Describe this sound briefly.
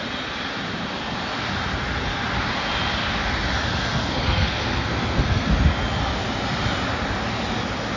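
Twin GE90-115B turbofans of a Boeing 777-300ER running as the airliner rolls past close by: a steady jet rush with a faint high whine, slowly growing louder.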